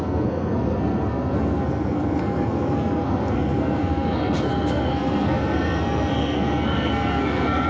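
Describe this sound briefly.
Jet airliner cabin noise in flight: a steady drone of engines and airflow that grows slowly louder.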